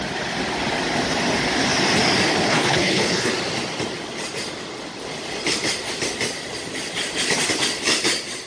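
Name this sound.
freight train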